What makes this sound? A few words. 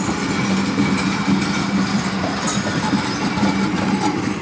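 train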